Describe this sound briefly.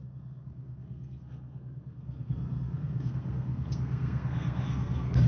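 Road and engine noise heard inside a moving car's cabin.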